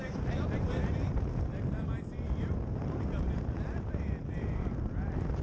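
Wind rumbling on the microphone of a wrist-mounted camera under an open tandem parachute canopy, with voices talking through it.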